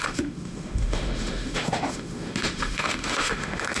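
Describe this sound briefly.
Clear plastic blister packaging from a Pokémon card theme deck crinkling and crackling in irregular bursts as it is handled and pried apart.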